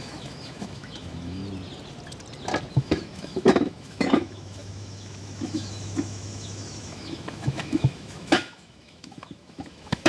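Heavy cleaver chopping a whole fish on a wooden cutting board: several sharp chops at uneven intervals, the loudest about three quarters of the way through and near the end.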